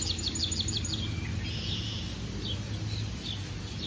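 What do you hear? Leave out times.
Small birds chirping and trilling repeatedly over a steady low background hum, with a couple of faint clicks.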